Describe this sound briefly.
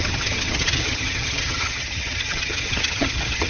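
Mountain bike descending a dirt trail, heard through the rider's action camera: a steady low rumble of wind and tyres on the microphone, with frequent sharp clicks and rattles from the bike over the rough ground.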